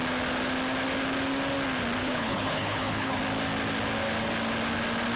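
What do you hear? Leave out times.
Hillman Imp race car's rear-mounted four-cylinder engine running hard, loud from inside the cabin.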